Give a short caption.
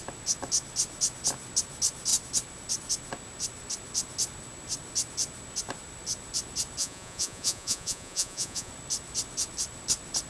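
Letraset Promarker's bullet nib flicking quick strokes across Neenah Solar White cardstock.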